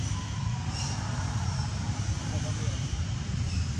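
Steady low rumbling background noise with a few faint high chirps, starting just after a brief dropout to silence at the start.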